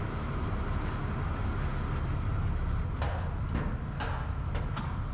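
Tractor diesel engine running steadily while a trailer-load of wheat is tipped out, with four or five sharp knocks in the second half.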